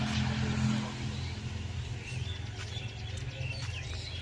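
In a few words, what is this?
birds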